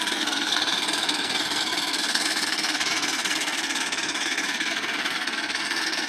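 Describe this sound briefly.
1907 18-horsepower Avery undermounted steam traction engine running steadily under load while pulling a plow.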